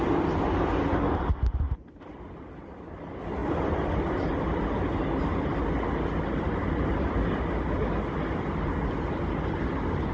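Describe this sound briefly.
Metro train carriage in motion: a steady, loud rumble and rattle of the running train.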